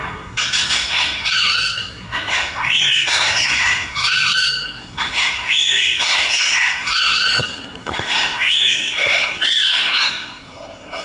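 Rose-ringed parakeet calling over and over: short, high-pitched calls in quick runs, dying away near the end.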